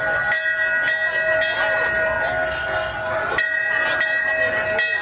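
A loud, steady horn-like tone of several pitches held without change, broken by three brief gaps, about half a second in, just before four seconds and near five seconds, with faint voices underneath.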